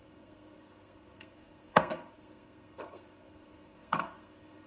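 Three sharp clinks and knocks of kitchenware about a second apart, the first the loudest, as a teaspoon, glass jars and a ceramic bowl are handled on a kitchen worktop.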